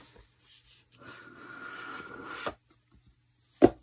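The lid of a rigid cardboard watch box being slid off its base: a steady rubbing hiss with a thin high tone, lasting about a second and a half. A single sharp knock follows near the end.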